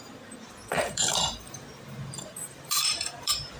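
Hard plastic and metal parts of an LED bulb's housing being handled and pulled apart. A scraping rustle comes about half a second in, then three sharp clicks come over the last couple of seconds.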